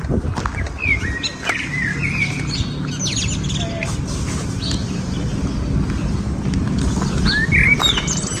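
Birds chirping in two short bouts of quick high chirps, one early and one near the end, over a low steady hum.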